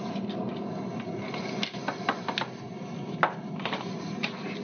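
Small hard objects clicking and clacking as they are handled and set down: about a dozen light, irregular knocks, most of them in the second half, over a steady low background noise.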